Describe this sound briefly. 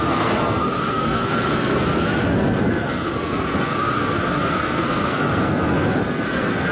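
Motorcycle running steadily along a road, heard from the rider's seat: an even engine whine under a rushing noise of wind on the microphone that swells and fades several times.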